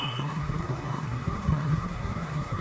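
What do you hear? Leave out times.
Steady low vehicle rumble.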